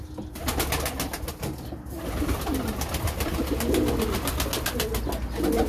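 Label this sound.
pigeon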